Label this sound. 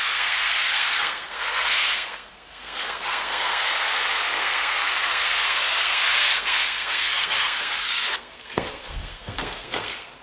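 sponge scrubbing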